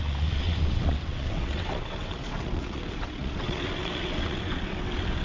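Citroen C8 minivan driving slowly along a grassy dirt track and drawing near, its engine running low under wind rumbling on the microphone.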